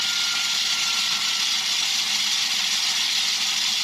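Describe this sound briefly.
Airliner's turbofan engine running with a steady loud roar and a high whine, with faint whining tones that slowly fall in pitch.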